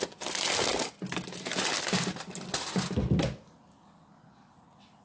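Aluminium foil crinkling and rustling as it is unwrapped from a glass jar; it stops about three and a half seconds in.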